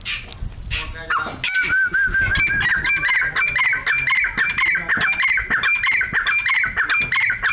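Teetar partridge calling: after a couple of seconds of scattered sounds, a fast run of loud, high, repeated notes starts about one and a half seconds in and grows denser toward the end.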